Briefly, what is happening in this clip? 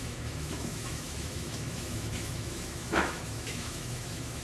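Beef boiling in a covered pan on a gas stove: a steady low hum under a faint hiss.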